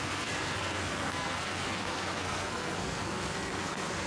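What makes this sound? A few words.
rain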